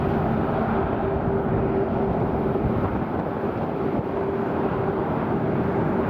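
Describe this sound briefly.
A US Navy Boeing E-6B Mercury's four CFM56 (F108) turbofan engines at high power on departure: steady jet noise with a steady whine running through it.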